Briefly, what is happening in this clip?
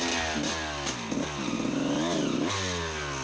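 Suzuki RM250 two-stroke dirt bike engine being ridden on a trail, its pitch rising and falling again and again with throttle and gear changes, with a few sharp knocks from the bike over rough ground.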